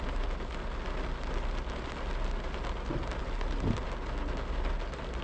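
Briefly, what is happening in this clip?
Rain and road noise from a car driving through rain: a steady even hiss of rain and wet tyres over a constant low rumble, with scattered dull taps of drops at irregular intervals.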